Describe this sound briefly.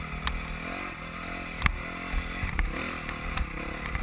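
Dirt bike engine running as the bike is ridden over rough ground.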